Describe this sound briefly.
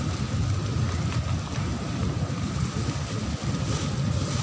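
Wind buffeting the phone's microphone: a steady rushing noise.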